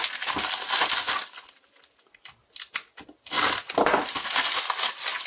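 Plastic mailing envelope being slit and torn open with a scalpel, rustling and crinkling. After a short lull with a few light clicks, more loud crinkling of plastic and bubble wrap as the wrapped item is pulled out.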